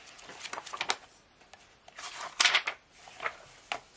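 Paper planner pages rustling and swishing as a thick stack of inserts is turned and pressed flat in a ring binder, with a louder swish of pages about two and a half seconds in.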